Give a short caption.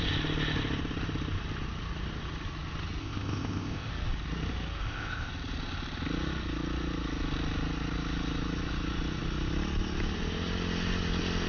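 Off-road trail motorcycle engine running under changing throttle as it rides a dirt track.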